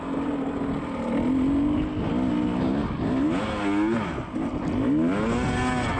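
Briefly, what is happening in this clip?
Yamaha YZ250 two-stroke dirt bike engine under hard riding.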